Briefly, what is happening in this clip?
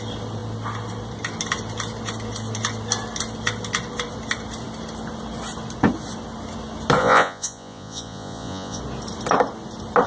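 Small metal parts clinking and ticking as a washer and nut are fitted by hand onto a vacuum-cleaner motor shaft against its metal disc.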